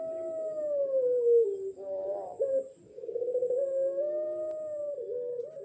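Young puter pelung, a ring-necked dove breed, giving its long drawn-out howling coo, wolf-like. There are two long coos that each rise and fall slowly, then a run of short broken notes near the end. The bird is about six months old and still learning its call.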